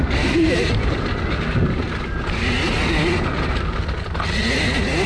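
Husqvarna EE 5 electric mini dirt bike ridden along a dirt trail: the electric motor whine wavers up and down in pitch with the throttle, over a steady rushing noise of riding that swells and fades every second or two.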